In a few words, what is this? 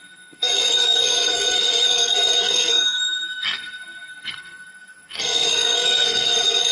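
telephone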